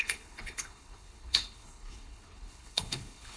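Peugeot 107's coolant filler cap being twisted back on by gloved hands, giving a few scattered light clicks, the sharpest about halfway through.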